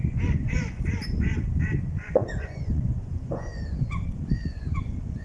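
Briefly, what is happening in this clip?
Waterfowl calling.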